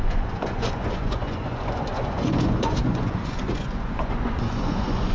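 Metal clanks and rattles of a loaded hand truck and a chained pickup liftgate as a heavy vending machine is worked onto the gate. There is a heavier thud-like knock about two seconds in, over a steady low rumble.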